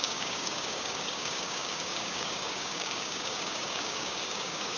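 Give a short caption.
Steady rain falling.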